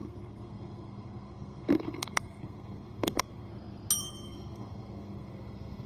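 A few sharp clicks and knocks as plastic toy animals are handled, and a single bright bell-like ding about three and a half seconds in from a subscribe-button overlay, over a steady low background rumble.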